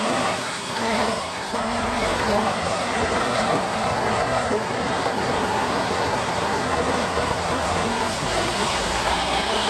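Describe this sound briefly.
Heavy off-road trial trucks' diesel engines revving and labouring, rising and falling in pitch as they crawl over steep mud.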